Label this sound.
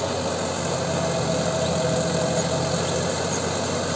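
tractor engine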